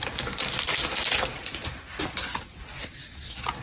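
Magic: The Gathering trading cards being handled and flipped through by hand: quick soft clicks and rustles of card stock, busiest in the first second and a half, then only a few faint ticks.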